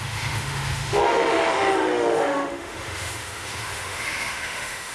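Amtrak passenger train passing at speed, its locomotive horn sounding once for about a second and a half with the pitch dropping as it goes by. Under and after the horn are the rumble and rush of the train.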